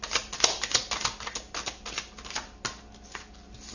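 A tarot deck being shuffled by hand: a fast, uneven run of short card clicks and flicks that thins out near the end.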